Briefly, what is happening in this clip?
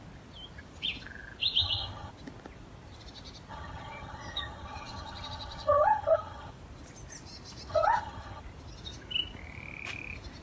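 A common nightingale singing in separate bursts.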